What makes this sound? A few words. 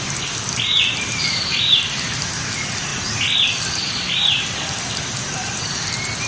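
bird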